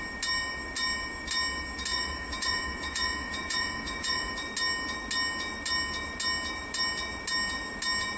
A freight train passing at road crossing point, recorded between the tracks (!).
track-crossing-bell, train